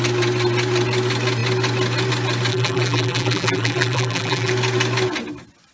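Electric home sewing machine running at a steady speed while stitching a seam: a motor hum with the needle's rapid, even clatter. It winds down and stops about five seconds in.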